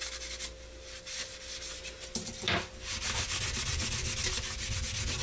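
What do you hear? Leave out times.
Wadded paper towel rubbing graphite powder into an armor plate with firm circular buffing strokes.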